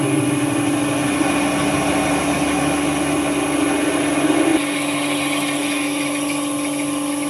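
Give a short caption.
Vintage Karger metal lathe running with a steady hum while a twist drill in the tailstock cuts into the spinning metal bar.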